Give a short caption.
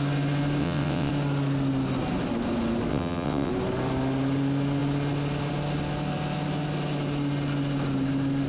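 Go-kart engine running at a steady, high speed.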